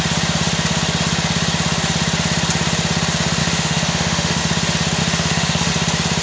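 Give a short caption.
Riding lawn mower's engine running steadily at idle, an even drone with no change in speed.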